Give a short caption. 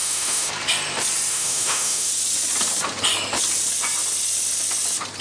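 Automatic perfume filling and crimping machine running.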